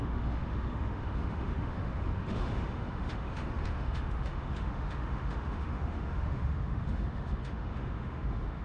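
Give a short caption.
A steady low rumble of city traffic.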